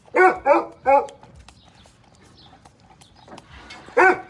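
A dog barks three times in quick succession, then twice more about four seconds later, each bark short and dropping in pitch. Between the barks, faint wet clicks of a dog licking from a small cup.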